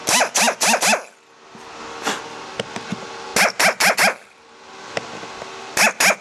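A dog barking in three quick bursts of four or five barks each, over a steady background hum.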